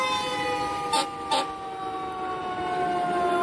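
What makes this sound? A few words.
fire truck siren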